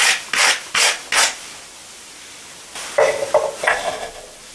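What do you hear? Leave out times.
Small wooden pieces knocked and set down on a wooden tabletop with scattered clicks.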